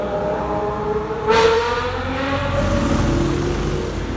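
Ferrari 812 Superfast's naturally aspirated V12 revving hard as it pulls away, with a sudden loud burst about one and a half seconds in and the engine note falling after it.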